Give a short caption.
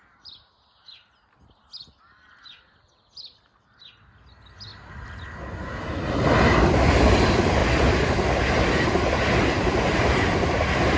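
GWR passenger train passing at speed.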